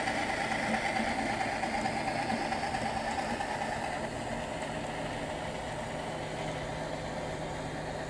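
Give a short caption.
HO-scale model diesel switcher's onboard sound system playing a diesel engine running.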